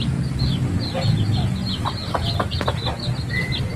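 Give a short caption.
Chicks peeping nonstop in quick, high, falling chirps while the mother hen clucks low among them.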